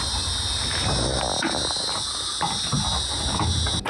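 Steady high chirring of insects, with a few faint clicks of the metal bracket being handled. Near the end comes a brief loud burst from a Ryobi cordless impact driver driving in the mount's fastener.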